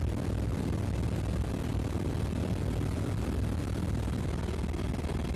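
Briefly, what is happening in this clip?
Helicopter engine and rotor noise heard inside the cabin in flight: a loud, steady drone, strongest in a low hum, with no change through the stretch.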